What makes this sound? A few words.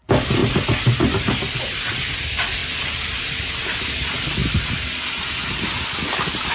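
dog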